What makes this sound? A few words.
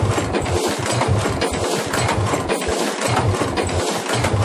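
machine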